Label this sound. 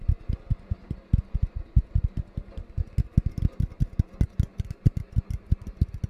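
tapping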